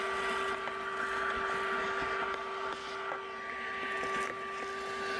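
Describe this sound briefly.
Handheld 12-volt car vacuum cleaner running with a steady whine, its nozzle sucking dry porridge oats out of the cup holders with many small crackling clicks.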